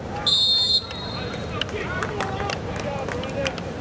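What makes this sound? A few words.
whistle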